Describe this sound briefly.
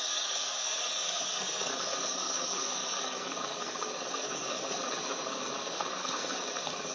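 Military helicopter's turbine engines and rotor running in flight, heard from inside the cabin as a loud, steady whine and drone.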